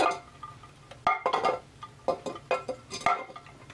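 Glazed ceramic pet-fountain lid and bowl clinking and knocking as they are handled, a string of short, sharp knocks roughly once a second with light rustling between them.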